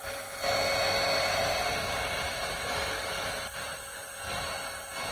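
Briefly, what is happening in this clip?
Handheld electric hair dryer running steadily, blowing air over a baby monkey's fur, with a whirring hiss and a steady hum.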